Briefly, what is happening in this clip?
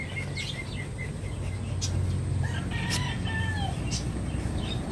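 A puppy digging in loose soil, its paws scratching at the dirt, with birds calling in the background.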